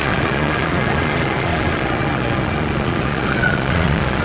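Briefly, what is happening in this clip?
Small petrol engine of a walk-behind reel mower running steadily while the mower is pushed across the turf, a low even hum.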